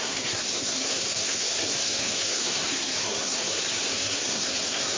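Fried potatoes and sausage sizzling steadily in a frying pan on a gas hob.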